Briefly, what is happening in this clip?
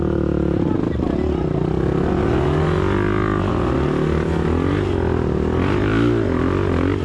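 Trail motorcycle engines running and being revved up and down again and again as the bikes are worked up a muddy climb.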